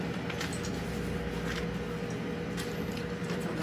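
Steady low mechanical hum with a faint held tone, and a few soft scattered ticks as a stack of paper banknotes is handled.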